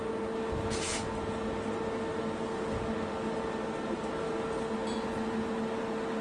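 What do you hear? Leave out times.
Steady machine hum with a high, even whine and its overtones.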